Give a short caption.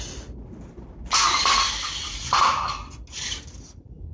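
KD Summit S600 RC monster truck's motor and gears whining, rising and falling in pitch as the throttle is worked, with several short stops.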